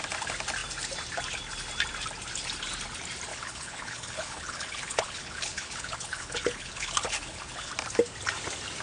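Water trickling and dripping, with scattered small splashes, as a stream invertebrate sample is swirled and rinsed by hand in a sieve of creek water.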